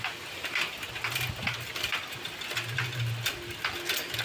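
Bicycle being ridden over a rough dirt track: the chain and freewheel are ticking and rattling with irregular clicks and knocks. A low hum swells and fades about four times.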